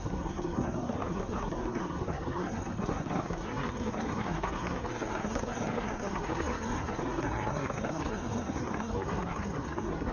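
Wind buffeting the microphone on a moving motorcycle, with the bike's engine running underneath, a steady dense rush of noise.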